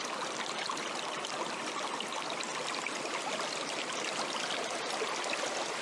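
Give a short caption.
Small rocky stream flowing over stones and little cascades, a steady rush and splash of water.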